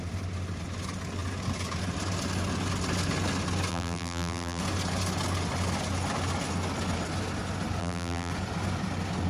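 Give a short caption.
Kubota rice combine harvester running steadily as it harvests, its diesel engine and threshing machinery making a continuous low drone with a whine layered on top.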